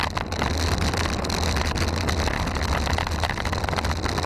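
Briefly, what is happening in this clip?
Wind buffeting and a steady low rumble on a bicycle-mounted camera's microphone while riding a road bike uphill.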